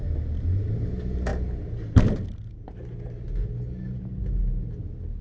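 Track car's engine idling steadily, heard from inside the car. There is a light knock about one and a half seconds in, then a loud thump just after two seconds.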